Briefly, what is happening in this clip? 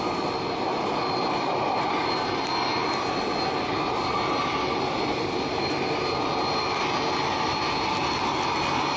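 Steady jet aircraft noise.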